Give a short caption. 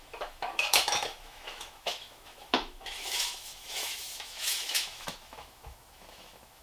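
Hammer driving nails into wood, in several quick runs of sharp blows with pauses between.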